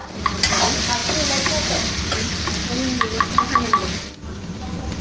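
Chopped garlic sizzling in hot refined oil in a pan as it is stirred, with a quick run of sharp taps of a utensil on the pan a little past the middle. The sound cuts out briefly just after the start and again past four seconds.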